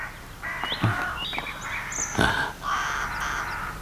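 A crow cawing: several harsh caws, each about half a second to a second long, with a couple of short sharp knocks in between.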